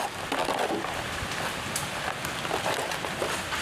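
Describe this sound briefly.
Large kitchen knife chopping and slicing the spiky rind off a raw jackfruit against a wooden log.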